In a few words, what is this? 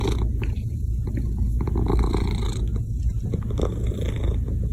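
cat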